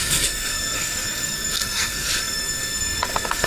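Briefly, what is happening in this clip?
Scottish terrier sucking on a plush teddy bear as he drifts off to sleep.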